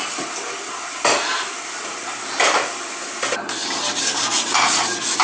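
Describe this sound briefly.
Pancake batter being stirred briskly in a ceramic bowl, a rapid run of utensil scrapes and clicks against the bowl.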